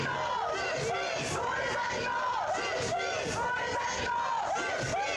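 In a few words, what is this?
crowd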